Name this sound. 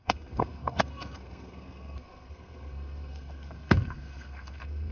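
car tyre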